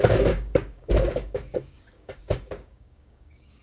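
A run of short knocks and rustles with a few heavy low thuds, irregular, in the first three seconds: handling noise as someone reaches up to the camera.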